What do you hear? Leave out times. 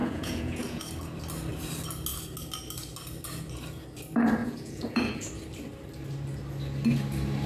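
Chopsticks clinking against a ceramic rice bowl: four sharp clinks, spread out.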